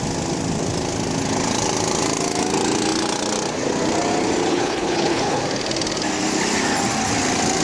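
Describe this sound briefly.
Several racing go-kart engines running on track, their pitch rising and falling as they accelerate and brake through the corners, with more than one kart heard at once.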